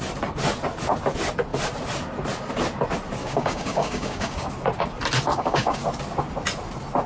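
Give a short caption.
Upright garment steamer in use: irregular gurgling pops and clicks over a faint steady hum.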